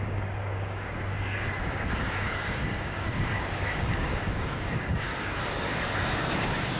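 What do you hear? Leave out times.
Airbus A320 jet engines on landing.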